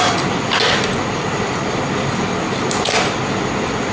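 Small scissors snipping through the seal sticker on a cardboard product box: two sharp snips just after the start and a third about three seconds in.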